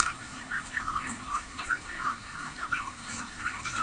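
A single sharp click of the push-button switch on a home-built Commodore 64 FM radio cartridge, followed by near silence with faint scattered ticks.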